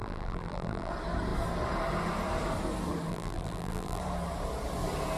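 Diesel city bus engine running close by: a steady low drone with a hum in the middle range.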